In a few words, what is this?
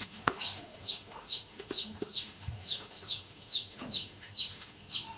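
bird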